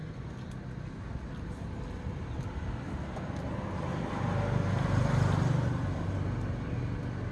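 A motor vehicle passing on the road, growing louder to a peak about five seconds in and then fading, over steady traffic rumble.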